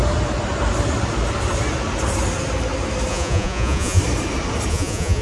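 Train passing on a nearby rail line, a steady low rumble with a faint whine slowly falling in pitch.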